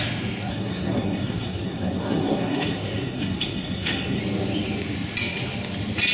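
Sharp metal clinks and knocks from hardware on a steel Rohn lattice tower being dismantled: a few scattered strikes, the loudest two near the end.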